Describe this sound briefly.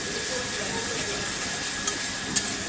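Sliced onions sizzling steadily in hot oil in a karahi while being stirred with a metal spatula, which clicks and scrapes against the pan several times.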